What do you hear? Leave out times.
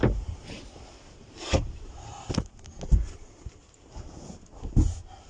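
Scattered light knocks and rubbing of plywood boards being handled in a camper van's bed base, with no steady sound between them.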